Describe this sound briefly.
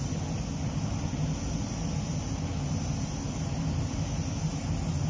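Compressed-air spray gun hissing steadily as clear coat is sprayed, over the steady low rumble of the spray booth's ventilation.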